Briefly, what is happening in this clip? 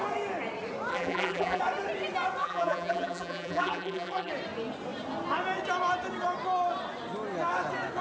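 A crowd of people talking at once.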